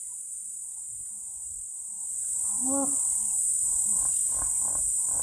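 Hippopotamus calling: one short pitched note about two and a half seconds in, then a run of deep honking grunts, about three a second. Insects shrill steadily throughout.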